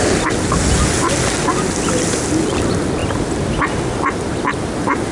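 A duck quacking: a few faint single quacks at first, then four louder quacks in quick succession near the end.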